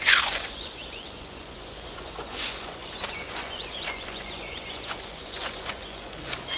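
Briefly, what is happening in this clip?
Outdoor woodland ambience: a steady background hiss with small birds chirping now and then.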